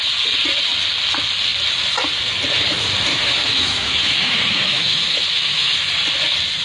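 Spice-coated potatoes sizzling as they dry-fry in a steel kadai, a steady hiss with a metal spatula now and then scraping and clicking against the pan. This is the dry-frying stage, with the liquid cooked off and the masala frying in the oil.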